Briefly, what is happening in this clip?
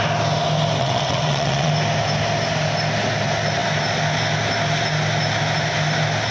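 Stone crusher plant running: a steady mechanical drone from the crusher and its conveyor belts, with a constant low hum and a steady higher whine over it.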